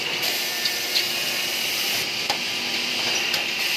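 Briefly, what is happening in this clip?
Automatic edge banding machine running: a steady motor whine and hiss, with frequent sharp clicks and knocks throughout.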